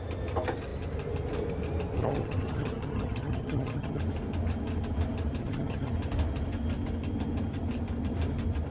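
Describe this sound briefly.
Electric cogwheel railcar of the Pilatus rack railway running along the track, heard from its cab: a steady low rumble with a held motor-and-gear whine and a fast, continuous clatter from the cog gearing on the rack.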